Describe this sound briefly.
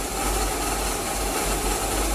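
Stork Protecon / Townsend sausage co-extrusion line running.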